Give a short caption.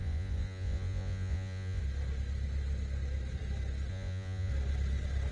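A vehicle engine idling steadily, a constant low rumble, with faint spectator voices underneath.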